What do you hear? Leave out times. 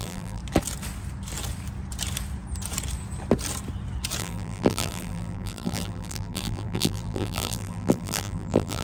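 Long-handled garden tool chopping into bed soil: about eight sharp knocks at irregular intervals, each with a brief ring.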